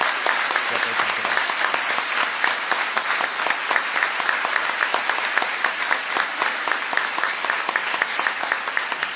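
A large audience applauding steadily, many hands clapping together.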